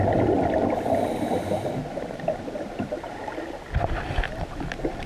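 A diver's exhaled breath bubbles underwater, a loud burst of rumbling and crackling for about a second and a half, then fading to a low crackle. A few sharp knocks come about four seconds in.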